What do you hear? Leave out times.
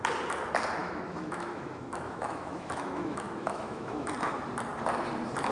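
Table tennis rally.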